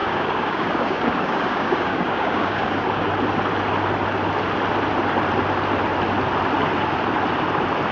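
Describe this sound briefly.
Shallow creek's water rushing and rippling steadily.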